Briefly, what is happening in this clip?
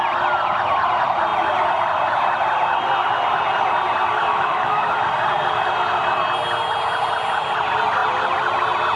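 Many police motorcycles and scooters sounding their sirens and horns at once, a deafening honk. Several wailing sirens rise and fall over one another above long held horn notes, in a continuous din.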